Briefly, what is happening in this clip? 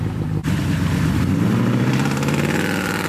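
Lifted Chevy Silverado Z71 pickup's engine running and revving as the truck drives and turns through shallow river water, the pitch rising and falling with the throttle.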